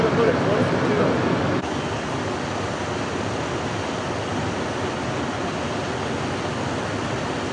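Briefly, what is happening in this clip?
Steady engine noise of running fire apparatus.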